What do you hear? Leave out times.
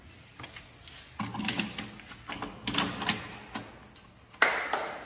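A steel mortise lock being seated in the mortise in a wooden door's edge.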